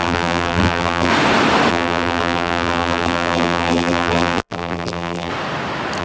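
Fast mountain river rushing over rocks, a loud steady roar of water. It cuts off abruptly about four and a half seconds in, giving way to a much fainter steady rush.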